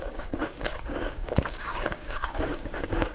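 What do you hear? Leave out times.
Close, continuous crunching of shaved ice as it is scooped up with a spoon, bitten and chewed.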